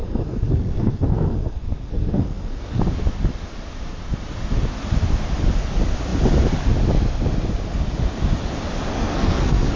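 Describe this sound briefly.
Sea surf breaking and washing up the beach in uneven surges, with wind buffeting the microphone.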